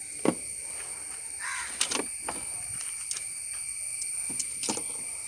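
Birds cawing in the open air over a steady high-pitched insect buzz, with a few sharp clicks and knocks as the fishing rod is handled.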